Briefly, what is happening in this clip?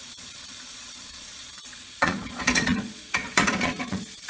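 Tap water running steadily into a stainless steel sink.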